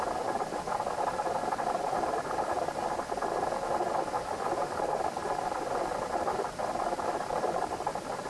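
Steady, featureless background hiss: room tone and recording noise, with no distinct events.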